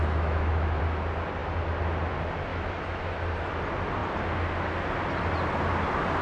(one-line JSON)
{"title": "Perugia, Italia - the mouth of the Kennedy tunnel", "date": "2014-05-22 15:25:00", "description": "same spot of the previous recording the day after with different mics", "latitude": "43.11", "longitude": "12.39", "altitude": "446", "timezone": "Europe/Rome"}